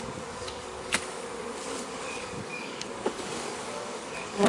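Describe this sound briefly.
A mass of honey bees buzzing steadily as a package of bees is dumped into the hive, with a few sharp knocks from the package.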